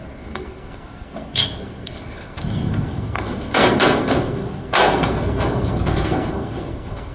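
Hands and feet striking a metal stair railing and steel grating landing during parkour moves: a handful of sharp thuds and clanks, two close together about three and a half seconds in and the loudest just after, over a low rumbling background.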